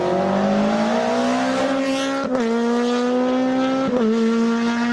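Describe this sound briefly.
Honda Civic rally car's engine revving hard under acceleration on a loose-surface stage, its pitch climbing steadily with brief dips at each gear change.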